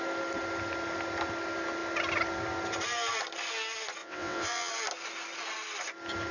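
Cordless drill with a 5/16-inch bit drilling out pilot holes in a golf cart's metal rear-seat frame tube. From about three seconds in, the bit scrapes and grinds through the metal in several bursts with short pauses between.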